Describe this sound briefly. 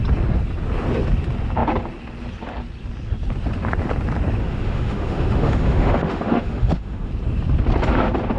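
Mountain bike descending a dirt trail: wind buffeting the microphone over the rolling and rattling of tyres and frame.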